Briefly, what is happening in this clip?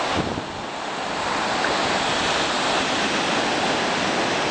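Steady rush of sea surf, with wind buffeting the microphone.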